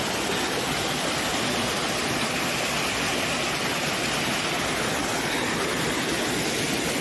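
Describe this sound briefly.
Rain-fed hillside stream cascading over rocks in a small waterfall: steady rushing water.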